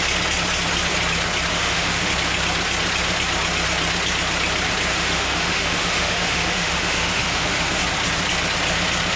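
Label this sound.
car engine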